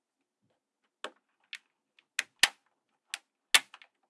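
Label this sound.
magnetic balls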